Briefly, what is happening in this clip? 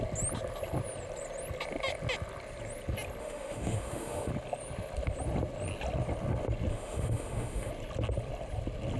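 Spinner dolphins whistling underwater.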